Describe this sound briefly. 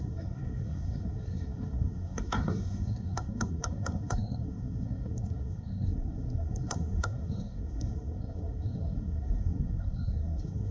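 Fishing tackle being handled while a tangle of line and lures is worked out.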